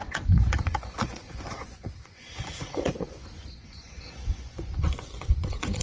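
Scattered light clicks and knocks of camping gear and packages being handled, the sharpest about three seconds in, over a low rumble.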